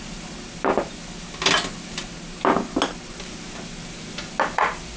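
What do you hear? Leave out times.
Small side-dish bowls being set down one after another on a wooden table and lifted from a stainless steel tray: a series of sharp clinks and knocks, about a dozen in all, some in quick pairs.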